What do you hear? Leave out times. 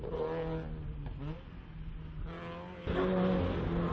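Race car engine being driven hard through a slalom: it accelerates and lifts off about half a dozen times, its pitch climbing with each surge and dropping at each lift or gear change.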